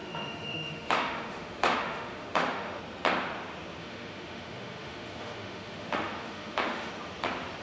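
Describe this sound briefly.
Kitchen knife cutting a potato on a chopping board.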